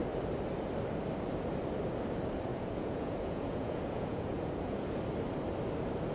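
Steady rushing roar of floodwater pouring over a dam spillway and churning in the river below, the river in full flood.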